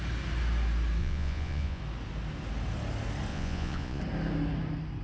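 Steady background noise with a deep rumble, heaviest in the first two seconds.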